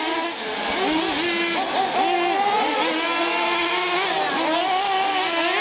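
Several 1/8-scale nitro R/C cars running laps, their small two-stroke engines revving up and dropping back over and over. Several high-pitched engine whines overlap, each rising and falling in pitch.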